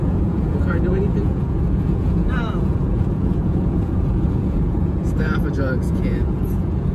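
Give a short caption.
Steady road and engine noise inside a moving car's cabin, a low, even rumble.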